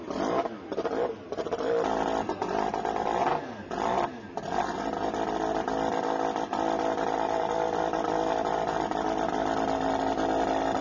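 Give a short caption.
Racing engine revved up and down several times.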